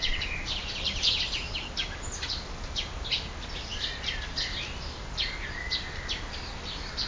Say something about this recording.
Garden Sunny Day
German Garden Ambience recordet on a Zoom H1 on a sunny Day with birds. By studio.bayern
Garden, Birds, Ambience, Sunny, Germany